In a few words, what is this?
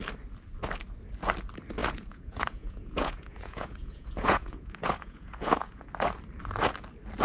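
footsteps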